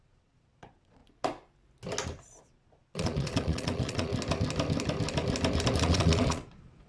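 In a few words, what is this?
sewing machine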